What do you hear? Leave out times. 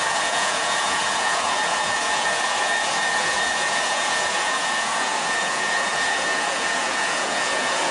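Dog grooming blow dryer running steadily while drying a dog's head: an even rush of air with a thin, steady whine over it.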